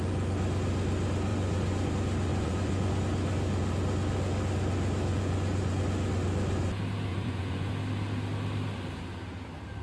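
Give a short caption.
GM pickup's engine and drivetrain running steadily in first gear, the driveshaft and wheels spinning in the air at about 10 mph, a steady low hum. This slow run primes the NP241-C transfer case's oil pump so it picks up fluid and pressurises the case.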